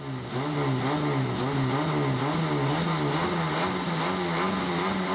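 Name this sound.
car engine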